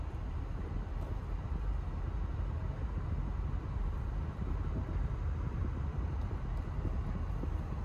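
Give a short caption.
Steady low rumble of a car driving on a snow-packed road, heard from inside the cabin: engine and tyre noise.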